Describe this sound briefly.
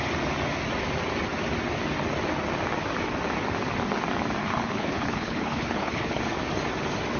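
Toilet tissue and kitchen towel rewinding machine starting up. A short high beep sounds.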